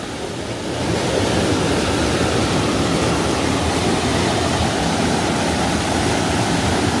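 Mountain stream cascading between large boulders into a deep pool: a steady rush of white water, rising a little about half a second in.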